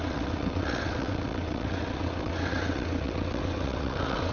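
Tractor engine running steadily with a low, even drone.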